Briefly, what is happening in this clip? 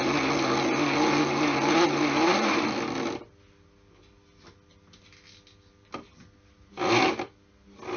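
Modified toy washing machine's small electric motor turning the drum through a wash with water, a steady whining run.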